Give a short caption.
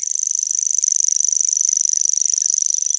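Common grasshopper warbler reeling.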